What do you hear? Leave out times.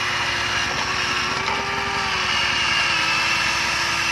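Huina remote-control toy excavator's small electric motors whirring in short stop-start runs as the arm, boom and tracks move, the whine stepping up and down in pitch.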